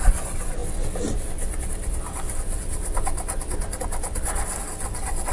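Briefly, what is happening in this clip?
Toothbrush bristles scrubbing a video card's circuit board with alcohol to clean off flux residue after soldering.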